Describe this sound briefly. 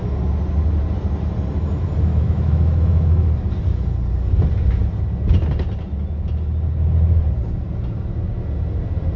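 Scania bus engine thrashing under load, heard from inside the saloon as a loud deep drone that rises and falls in waves as the bus works through the gears.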